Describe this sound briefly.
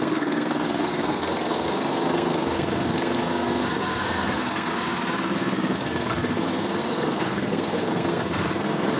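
Engine of a homemade tractor running steadily, its pitch wavering slightly up and down.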